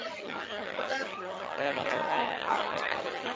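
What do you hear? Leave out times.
Several people chattering and talking over one another.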